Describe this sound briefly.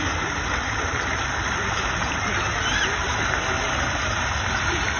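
Steady rushing outdoor noise with faint voices in the distance.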